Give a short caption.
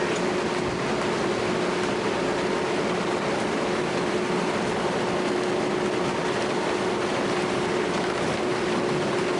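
Steady drone of the Green Island Star 3 ferry under way, heard inside its passenger cabin: engine and hull noise with a constant hum.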